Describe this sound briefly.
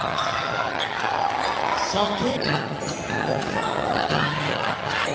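Live sound of a basketball game in a gym: the ball being dribbled on the hardwood floor, over a steady din of crowd voices talking and shouting.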